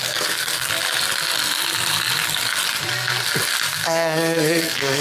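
Chicken pieces sizzling as they brown in hot olive oil in an enamelled cast-iron pot, a dense crackle throughout. About three and a half seconds in, a man's voice sings briefly over it.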